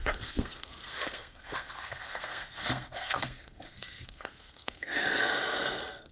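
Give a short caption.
A woman's soft breathing: faint rustling and small clicks.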